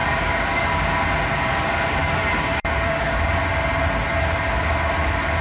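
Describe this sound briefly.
Steady machine drone: a low rumble under a constant whine made of several fixed tones, holding at an even level.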